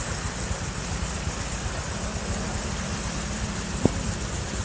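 Car engine running low and steady in deep floodwater, with a steady hum setting in about two seconds in. There is one sharp click about four seconds in.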